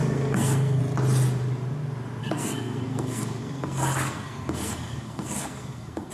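Chalk scraping and tapping on a blackboard as the lines of a grid are drawn, in a series of short strokes with a few sharp taps. A steady low hum runs under it and fades out about three and a half seconds in.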